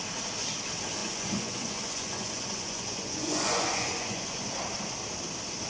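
Liquid running steadily from the nozzles of a two-nozzle weighing filling machine into two plastic jerrycans as they fill, with a brief louder swell about three and a half seconds in.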